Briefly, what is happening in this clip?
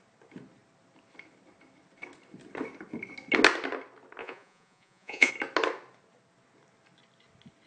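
An African grey parrot works the pieces of a wooden and plastic peg toy with its beak, making irregular knocks, clicks and short clatters.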